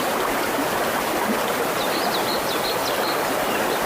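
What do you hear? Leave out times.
The upper Volga running fast over a shallow riffle: a steady, even rushing of water. Small birds chirp high above it in short bursts, several times.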